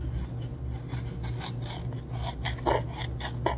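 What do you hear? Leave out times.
Scattered light clicks, taps and scrapes of small objects being handled, over a steady low hum.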